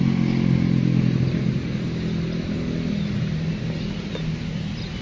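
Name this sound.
engine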